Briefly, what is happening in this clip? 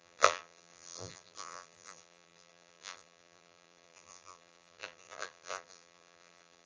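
Small clicks and light rattles of a Canon EOS M100 mirrorless camera being handled as its kit lens is fitted to the body.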